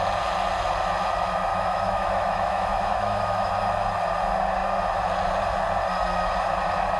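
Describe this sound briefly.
Blade 350 QX3 quadcopter's electric motors and propellers whirring steadily in flight, heard close up from the drone's own onboard camera.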